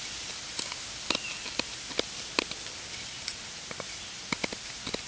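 A knife blade carving a drill socket into a wooden bow-drill board with small cuts worked around in a circle, giving short, irregular clicks about every half second.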